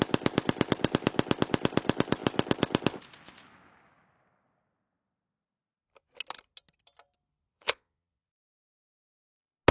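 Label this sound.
machine gun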